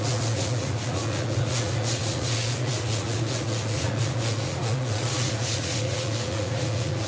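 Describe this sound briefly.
A kitchen floor being scrubbed by hand, with rhythmic back-and-forth rubbing strokes, over a steady low hum.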